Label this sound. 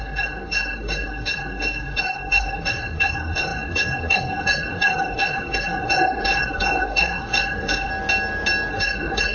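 warning bell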